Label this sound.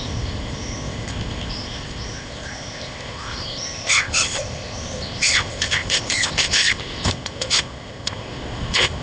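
goose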